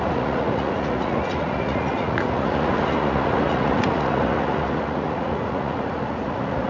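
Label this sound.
city ambience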